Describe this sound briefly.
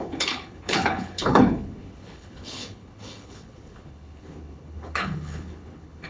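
Irregular metal clunks and rattles from an engine hoist's chain and a diesel engine being worked loose from its mounts and bell housing.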